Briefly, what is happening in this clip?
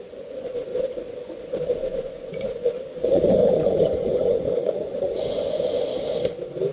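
Muffled underwater noise picked up through a small camera's waterproof housing.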